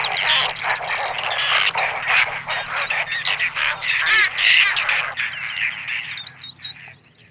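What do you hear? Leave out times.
A dense chorus of many birds calling at once from a large flock of waterbirds, short calls overlapping without a break.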